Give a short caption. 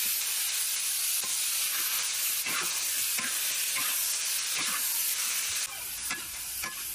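Food sizzling in hot oil in a large steel wok as it is stir-fried, with a steady hiss throughout. A metal spatula scrapes and clicks against the pan again and again.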